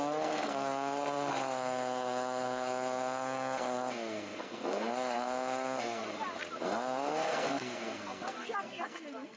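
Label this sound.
car engine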